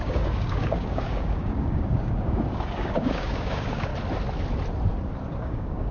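Wind buffeting the microphone over choppy water, with water splashing as a hooked black drum thrashes at the surface, loudest about three seconds in.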